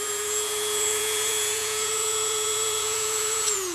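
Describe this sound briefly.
Handheld rotary tool cutting a slot in a stainless steel ruler.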